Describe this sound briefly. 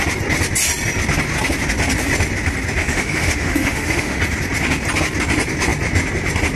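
Freight train of open-top steel coal wagons passing close by: a loud, steady rumble of wheels on rail, with a continual clatter of clicks as the wheelsets cross rail joints.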